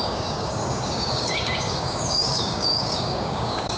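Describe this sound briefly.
Forest birdsong: many small birds chirping in quick, high notes throughout over a steady background hiss.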